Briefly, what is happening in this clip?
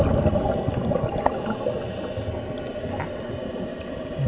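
Scuba diver breathing through a regulator underwater.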